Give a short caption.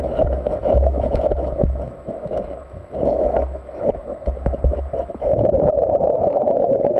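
Underwater sound of a scuba diver's breathing.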